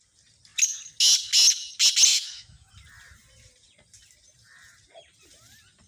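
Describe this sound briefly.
Black francolin (kala teetar) calling loudly.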